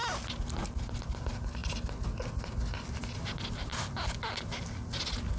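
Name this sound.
kitten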